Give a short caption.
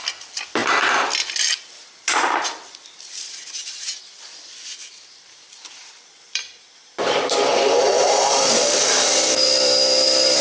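Bursts of metalworking on a steel shovel blade, knocks and scraping with short quiet gaps between them.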